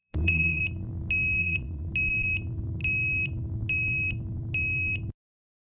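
DNI4002 24 V piezoelectric reversing (backup) alarm sounding its intermittent warning: six high-pitched beeps, a little more than one a second, over a low background rumble, starting and cutting off abruptly.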